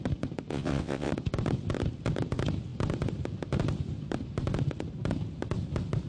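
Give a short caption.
Wide starmine fireworks.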